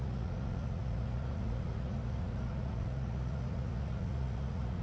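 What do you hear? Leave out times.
An engine running steadily.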